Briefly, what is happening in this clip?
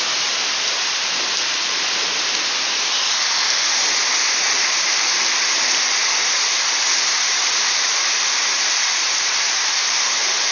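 Steady rain falling during a thunderstorm.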